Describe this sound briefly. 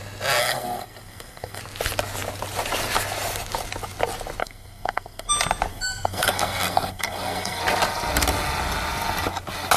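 Cassette tape being handled: plastic rattling and scraping with a series of sharp plastic clicks.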